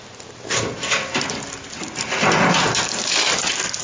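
A homemade drain valve, a threaded steel bolt with a tapered end, being unscrewed from the bottom outlet of a water-filled tank, with small metal clicks. From about two and a half seconds in, water starts to run out of the opened valve and splash onto gravel.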